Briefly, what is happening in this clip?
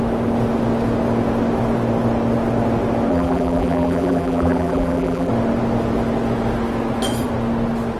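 Chevrolet 327 small-block V8 idling steadily on an engine dynamometer.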